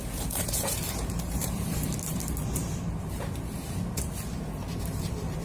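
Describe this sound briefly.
Paper being cut with scissors and handled: scattered short snips and rustles over a low steady hum.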